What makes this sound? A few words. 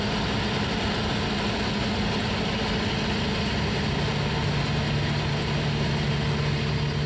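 combine harvester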